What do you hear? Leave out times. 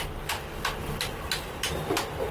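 A table tennis ball bouncing again and again on a computer keyboard held flat as a paddle.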